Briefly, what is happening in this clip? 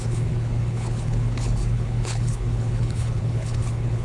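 Topps Chrome baseball cards flipped by hand from one stack to the other, giving a few faint scrapes and ticks over a steady low hum.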